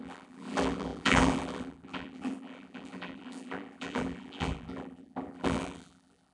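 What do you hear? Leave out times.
Irregular knocks, clunks and scraping as the door glass of a 1970 Datsun 521 truck is handled and worked in its door channel to get it out.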